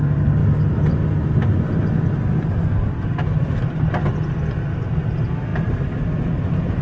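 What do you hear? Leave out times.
Tractor engine running steadily while driving the muck spreader, heard from inside the cab. A few sharp ticks come as lumps of muck thrown by the spreader hit the cab.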